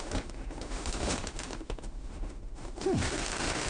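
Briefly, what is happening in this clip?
Newspaper packing rustling and crinkling as it is unfolded and pulled away by hand.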